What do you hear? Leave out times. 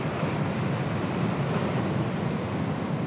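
Heavy ocean surf from a long-period swell breaking along a rocky point: a steady rush of breaking waves and whitewater.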